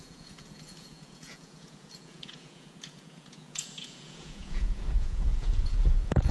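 A few light clicks and taps on a dog's harness-mounted action camera while a hand holds the harness. From about four and a half seconds in comes a loud rumbling rustle as the camera is jostled by the dog moving off, growing louder near the end.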